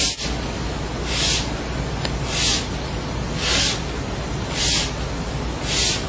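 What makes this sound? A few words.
hiss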